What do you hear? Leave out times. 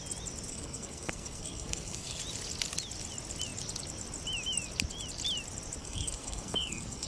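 A steady high trill from a chorus of insects, with a bird giving short falling chirps, more than a dozen at irregular intervals.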